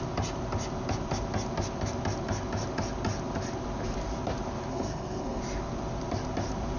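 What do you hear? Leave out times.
A stylus tapping and scratching on a graphics tablet: irregular light clicks and scrapes throughout, over a steady low electrical hum.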